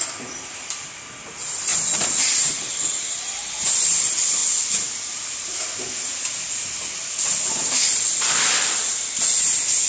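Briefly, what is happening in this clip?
A 10-litre two-cavity full-servo PET bottle blowing machine running its automatic cycle.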